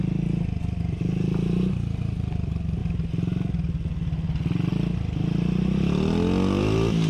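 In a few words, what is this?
motorcycle engine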